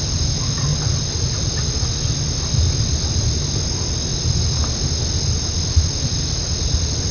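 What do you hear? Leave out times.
Night crickets chirring in a steady high-pitched chorus over a low steady rumble, with a few faint ticks.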